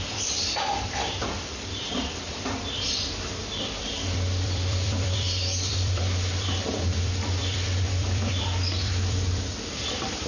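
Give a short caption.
Pumpkin cubes frying in oil and masala in a kadai, stirred with a wooden spatula: repeated short scrapes and knocks of the spatula against the pan over a light sizzle.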